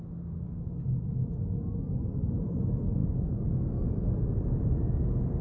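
BMW i8 heard from inside the cabin while driving: a low drivetrain and road rumble that grows louder, with a faint high whine rising in pitch.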